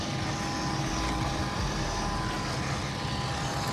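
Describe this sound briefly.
The small 390 brushed electric motor and gears of a 1:16-scale RC truck whining as it drives on concrete, the whine rising and falling with throttle. A steady hum runs underneath.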